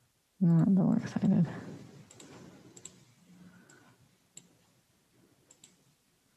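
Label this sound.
keyboard clicks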